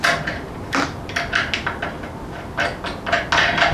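Small metal parts clicking and clinking as hardware is fitted by hand to a metal bracket clamped in a bench vise: a dozen or so irregular, sharp taps.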